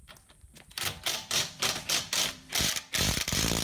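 Impact wrench hammering in short trigger bursts, about four a second, then running on continuously for about a second near the end.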